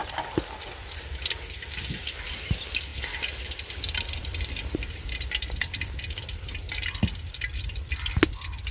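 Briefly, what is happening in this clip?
Chicken leg pieces deep-frying in hot oil in a large aluminium pot.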